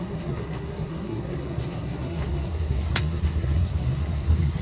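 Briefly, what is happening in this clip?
Boeing 777-200 full-motion flight simulator touching down.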